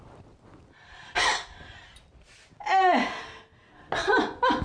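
A woman's voice, not in words: a sharp breathy gasp about one and a half seconds in, then a long cry falling in pitch, then a string of short quick vocal sounds near the end.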